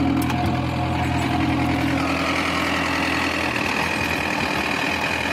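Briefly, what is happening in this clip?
New Holland TD 5.90 tractor's diesel engine running steadily, heard from inside the cab.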